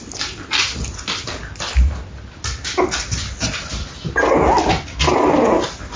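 Yorkie puppy making two short, rough vocal sounds in quick succession near the end, over light scattered clicks.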